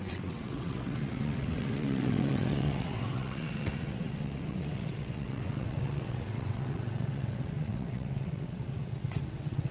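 An engine running at a low, steady pitch. It swells and rises in pitch about one and a half to two and a half seconds in, then settles into an even hum that grows slightly louder near the end.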